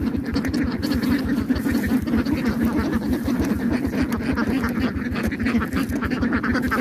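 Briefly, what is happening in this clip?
A flock of ducks quacking steadily, many calls overlapping with no break.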